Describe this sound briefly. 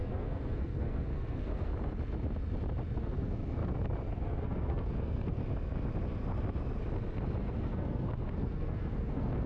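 KTM 1290 Super Adventure R's V-twin engine running at low road speed while riding, mixed with wind rushing over the microphone.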